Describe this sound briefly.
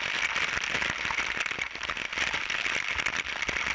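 Waterfall water pouring and spattering straight onto a body-mounted action camera: a loud, steady rush of falling water crackling with many small hits of drops on the camera.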